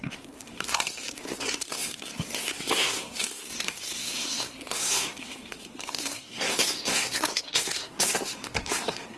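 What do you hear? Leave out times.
Close-miked crunching bites into crispy battered fried chicken and chewing, with many irregular crackles from the crust.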